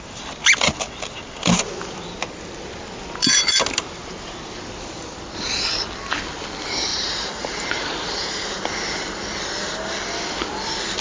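Polystyrene hive lid prised up with a hive tool and lifted off: a few sharp squeaks and knocks in the first half, the loudest around three seconds in. After that, faint buzzing of bees from the opened hive.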